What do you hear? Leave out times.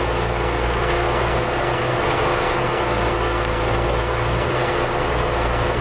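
2006 Mini Cooper R52's 1.6-litre W10B16A four-cylinder petrol engine running steadily at idle, heard with the bonnet open.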